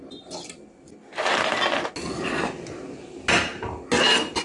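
Bursts of crunching, rattling noise and sharp clatters of a steel slotted spoon against a steel pan of soya chunks in water, the loudest two knocks coming about three and a half and four seconds in.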